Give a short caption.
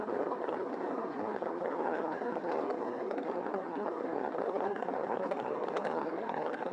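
Longboard wheels rolling over asphalt: a steady, loud road rumble picked up by a camera mounted on the board itself.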